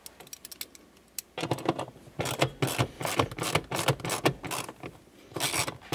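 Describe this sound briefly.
Quick runs of ratchet clicks with small metal scrapes and rattles as an 8mm ratchet undoes the two bolts holding a blower motor resistor.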